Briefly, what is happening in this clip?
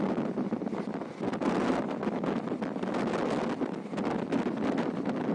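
Wind buffeting the microphone at the open window of a moving Indian Railways passenger train, over the train's running noise.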